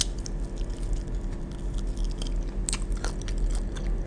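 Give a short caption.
Close-miked eating: biting and chewing barbecue-sauced fried chicken wings, with scattered sharp crunches and clicks of teeth on skin and bone. A steady low hum sits underneath.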